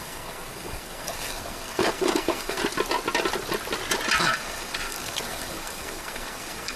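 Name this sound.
stream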